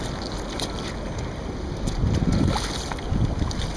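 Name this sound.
wind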